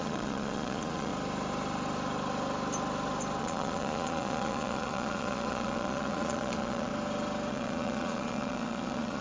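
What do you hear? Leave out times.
Salsco mini asphalt paver's engine running at a steady speed, a constant engine hum, as the machine lays asphalt.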